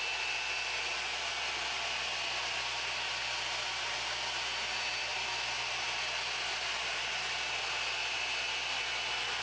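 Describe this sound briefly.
Machine polisher running steadily with its pad rubbing on car glass during glass polishing; an even, unbroken whirring hiss.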